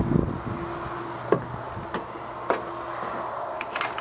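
A screen door being opened and passed through: three sharp clicks about a second apart over a steady low hum.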